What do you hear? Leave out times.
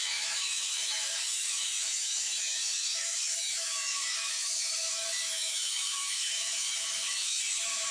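Angle grinder cutting into the steel wall of a gas tank, its motor whining steadily under load.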